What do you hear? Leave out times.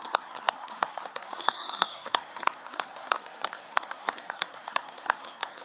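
Large crowd applauding: dense, sharp hand claps over a steady din.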